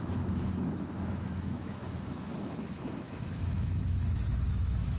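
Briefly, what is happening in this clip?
Car engines: a steady low engine rumble through most of it.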